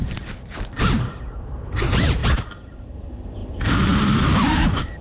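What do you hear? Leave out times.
FPV racing quadcopter's brushless motors spinning up in short bursts, each rising and falling in pitch, the propellers thrashing through leaves and grass, as the crashed drone flips itself back upright. The last two bursts run longer.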